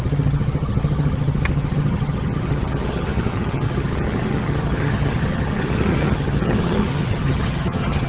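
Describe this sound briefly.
Dirt-bike engine running while riding through a shallow rocky stream.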